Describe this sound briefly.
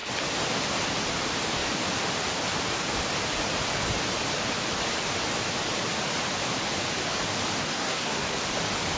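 Steady rushing of a river, an even wash of water noise with no break.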